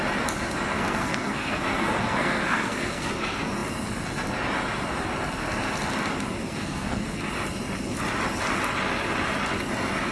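Handheld gas kitchen blowtorch burning with a steady hiss as its flame is played over the skin of a mackerel fillet to scorch it.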